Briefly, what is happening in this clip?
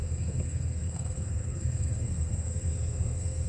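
Outdoor ambience: a steady high-pitched insect trill with a low rumble underneath and faint short chirps scattered through it.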